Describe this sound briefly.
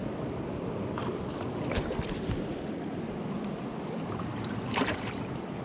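Fast shallow river water rushing over rocks, a steady wash, with a few short splashes.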